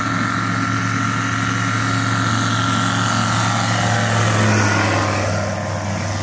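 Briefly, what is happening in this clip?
Zenith STOL "SkyJeep" light-sport kit plane's engine and propeller at takeoff power during the takeoff run and climb-out.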